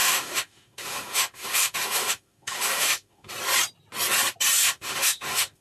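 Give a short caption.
Painting tools rubbing and scraping across a stretched canvas in quick, repeated strokes.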